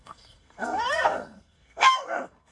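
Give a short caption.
An angry one-month-old Labrador puppy barking: four high-pitched yapping barks, the first one drawn out.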